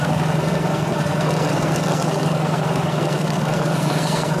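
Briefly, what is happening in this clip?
Small boat's motor running steadily.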